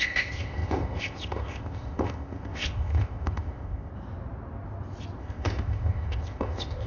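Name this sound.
tennis ball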